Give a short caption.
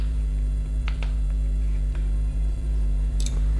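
Steady low electrical hum, with faint scattered ticks and crackles as cooking oil is poured in a thin stream into a hot stainless-steel kadhai.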